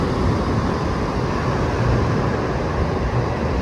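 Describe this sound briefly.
Small waves breaking and washing up a sandy beach, the surf swelling and easing over a steady low rumble.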